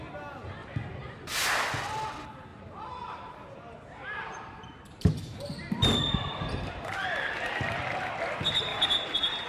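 Basketball game sounds in a gym: the ball bouncing on the hardwood floor, with scattered crowd and bench voices. There is a short burst of noise about one and a half seconds in, sharp knocks just after five and six seconds, and brief high shrill tones near six and nine seconds.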